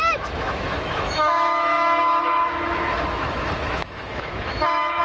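Horn of a WDM-3A diesel locomotive sounding two long steady blasts, the first about a second and a half long and the second starting near the end. Underneath runs the continuous rumble and clatter of the passing train, with a brief wavering tone right at the start.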